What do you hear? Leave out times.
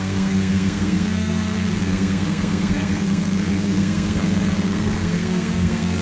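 Hexacopter's six electric motors and propellers buzzing steadily in flight, heard close from the onboard camera as a loud, even hum with a slight waver in pitch.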